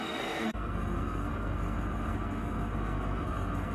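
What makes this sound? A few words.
diesel locomotive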